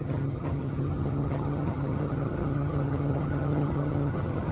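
Electric railway car running, heard from on board: a steady low rumble of wheels on the track, with a steady motor hum that comes in about a second in.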